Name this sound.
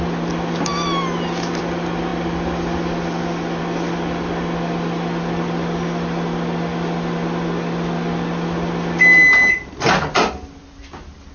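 microwave oven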